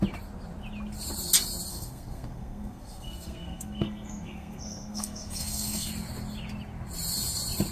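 Outdoor ambience: small birds chirping and whistling, with insects buzzing in spells of about a second, a steady low hum underneath, and a few sharp clicks, the loudest about one and a half seconds in.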